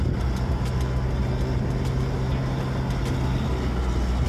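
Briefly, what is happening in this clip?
A car's engine hum and road noise heard from inside the moving car.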